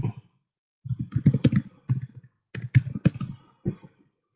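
Typing on a computer keyboard: a quick run of keystrokes in small groups with short pauses, starting about a second in.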